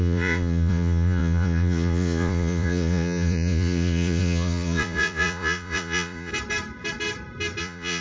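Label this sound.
car horn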